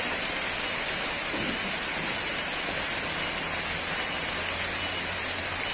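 A steady, even rushing hiss of outdoor background noise, with a faint low hum joining in about halfway through.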